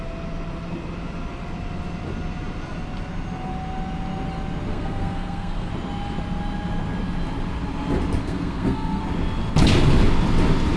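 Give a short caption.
Odakyu 1000 series electric train, heard from on board, with its Mitsubishi GTO-thyristor VVVF inverter and traction motors whining and climbing slowly in pitch as the train gathers speed.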